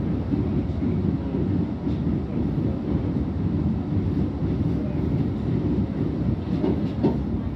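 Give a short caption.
R68A subway train in motion, heard on board: a steady low rumble of steel wheels on the rails, with a few clicks over rail joints.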